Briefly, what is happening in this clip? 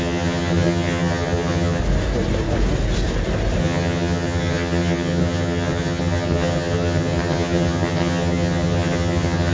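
Treadmill running steadily under a walker: a continuous low rumble from its motor and moving belt.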